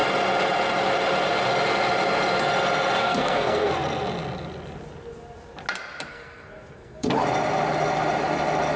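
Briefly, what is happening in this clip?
Deckel FP1 tool milling machine running steadily.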